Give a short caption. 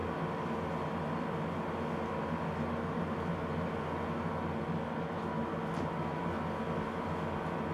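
Steady mechanical hum of a running room appliance, with a few fixed tones over a hiss.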